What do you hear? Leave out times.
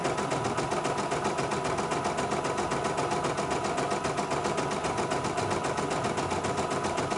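CNY E900 portable embroidery machine stitching a design: a fast, even needle rattle over a steady motor hum, unbroken throughout.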